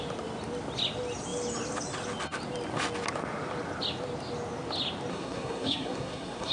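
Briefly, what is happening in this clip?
Steady distant hum of motorway traffic from the A1 Autostrada.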